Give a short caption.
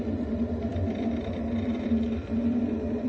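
Delta 3D printer's stepper motors humming and whining as the print head moves around laying down a first layer, with a steady low rumble underneath.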